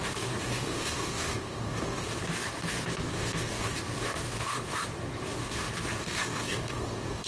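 Large bristle blending brush scratching and swishing across a canvas in irregular strokes, spreading heavy-bodied acrylic paint. A couple of louder strokes come about four and a half seconds in.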